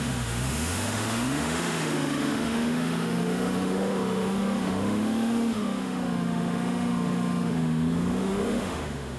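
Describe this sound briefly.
Isuzu Trooper's engine idling steadily.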